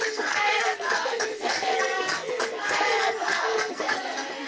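A group of women singing together to steady, rhythmic hand clapping.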